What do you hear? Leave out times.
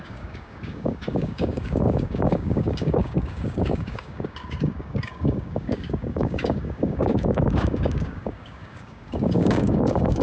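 Irregular clicks, knocks and rustling from handling at a pickup truck's rear door.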